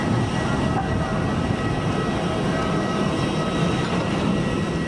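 Jet airliner turbine noise: a steady high whine over a loud, even rush.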